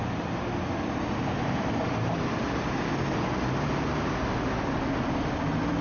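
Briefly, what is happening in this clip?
Steady outdoor hum of distant road traffic.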